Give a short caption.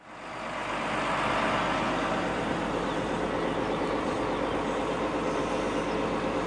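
Volvo crane truck's diesel engine idling steadily, a constant low hum.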